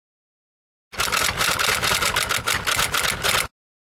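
Fast typing: a quick, even run of key clicks, about ten a second, starting about a second in and cutting off abruptly just before the end.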